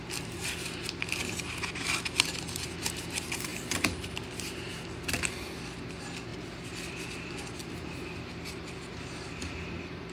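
Trading card packs being handled: wrappers crinkling and cards rustling and clicking in the hands, in a run of short bursts through the first half, then quieter.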